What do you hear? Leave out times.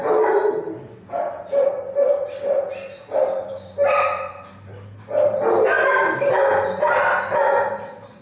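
Shelter dogs barking in a kennel room, in runs of rapid barks broken by short pauses, with a few higher-pitched yelps.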